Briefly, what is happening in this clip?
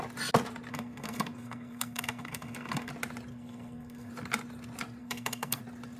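Screws being backed out with a hand screwdriver from the motor bracket inside a Big Mouth Billy Bass's plastic plaque: scattered light clicks and scrapes of the driver and screws on plastic.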